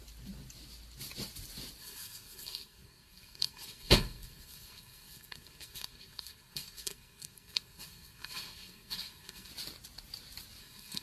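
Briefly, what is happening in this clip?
Cats jostling right against the microphone, with many small clicks, crunches and rustles and a faint steady high hum.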